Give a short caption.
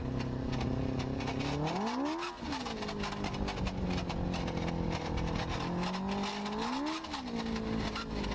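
Suzuki RF600 inline-four motorcycle engine driving an off-road buggy, heard from the driver's seat: running steadily.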